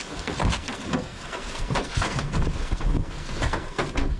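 Wind buffeting the camera microphone over rain noise while someone gets into a car, with a heavy thump about four seconds in as the car door shuts, after which it turns quieter.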